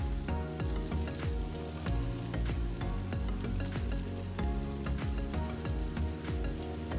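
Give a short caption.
Sliced onions sizzling steadily in hot oil in an iron kadhai while being stirred with a wooden spatula.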